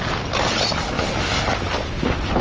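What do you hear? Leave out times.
Pop-up hub tent being collapsed by hand: nylon fabric rustling and flapping, with many sharp clacks and knocks as the panels and frame fold in, over wind rumbling on the microphone.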